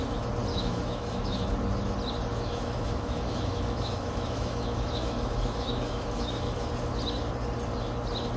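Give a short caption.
A small animal chirping.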